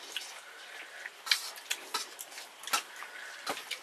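Hands mixing and scooping rice on steel plates: scattered soft clicks and light clinks of fingers and steel dishware, with wet squishing of rice being eaten by hand.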